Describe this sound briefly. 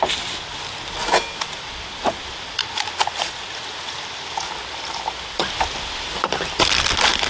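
Small plastic clicks and knocks from an AeroPress coffee maker's parts being handled and fitted together, with crinkling from a bag of ground coffee.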